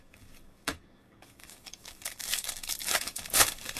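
Foil wrapper of a Panini Select football card pack crinkling as it is handled and started open, building from about halfway and loudest near the end. A single sharp tap comes about a second in.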